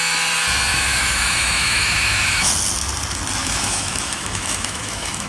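An angle grinder cuts through a 14 mm steel bar with a steady grinding noise over a faint motor whine. About two and a half seconds in, it gives way to the steady sizzle of an electric arc welder joining the bar into a T, which stops shortly before the end.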